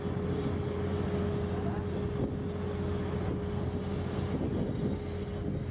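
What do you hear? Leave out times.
Tour boat's engine running steadily, a constant drone of unchanging pitch, heard from on board.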